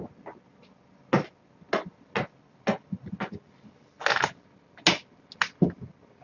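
Kittens scrambling and playing over a hand and forearm, giving a run of irregular light clicks and taps with a short scuffle in the middle. Near the end there is a brief high squeak.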